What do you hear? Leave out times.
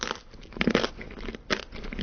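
Close-miked eating of chocolate-coated desserts.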